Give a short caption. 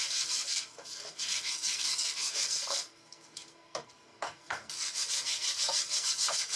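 Hand sanding of the curved frame piece of an old wooden chair with an 80-grit perforated mesh abrasive disc.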